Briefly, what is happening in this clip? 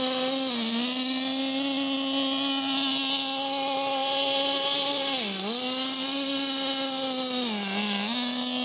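HSP 1/8 Bazooka RC buggy's PT21-P3 .21 two-stroke nitro engine running hard at high revs, a steady high-pitched note. The pitch dips briefly several times as the throttle is eased off and opened again.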